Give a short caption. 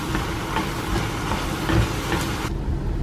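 Instant ramen noodles sizzling in a small saucepan as wooden chopsticks stir them.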